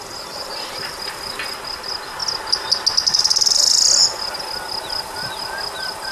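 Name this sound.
insect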